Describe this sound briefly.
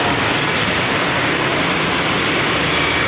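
Steady rush of road traffic from motor scooters and auto-rickshaws passing on a city road.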